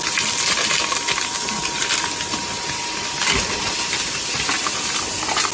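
Thin-sliced beef starting to fry in a nonstick pan on a wood stove, a light sizzling hiss with scattered small crackles, with crinkling of plastic wrap as the frozen slices are peeled from their packets near the start.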